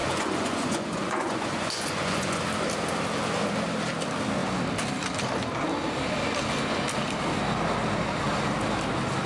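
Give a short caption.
Police armoured car's engine running steadily as it drives slowly, its front clearing blade pushing through barricade debris with scattered clatter and knocks. Crowd voices murmur behind.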